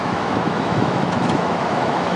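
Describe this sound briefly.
Motor-vehicle engine and road traffic running in the background as a steady low hum.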